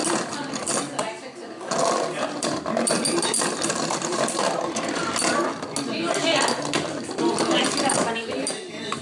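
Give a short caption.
Flame Byxis and Basalt Horogium metal Beyblade spinning tops battling in a plastic stadium.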